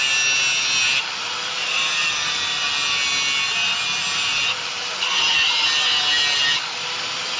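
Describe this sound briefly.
Makita angle grinder with a cut-off disc cutting stainless steel exhaust pipe: a loud, high grinding screech over the steady whine of the motor.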